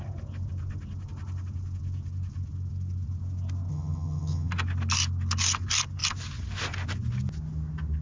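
A drain bolt being screwed back into a tractor's transmission case and tightened with a wrench: light metallic clicking and scraping, then several louder rasping strokes between about four and six and a half seconds in, over a steady low hum.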